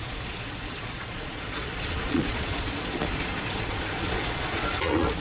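Hot oil sizzling steadily as meat fries in a pan, with one loud, sharp knock about five seconds in.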